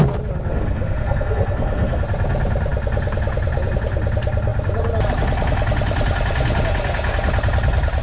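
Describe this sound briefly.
Fishing boat's engine running steadily.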